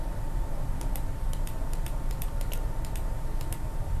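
A quick, irregular run of light computer clicks, a dozen or more keyboard keys or mouse buttons being pressed, starting about a second in, over a steady background hum.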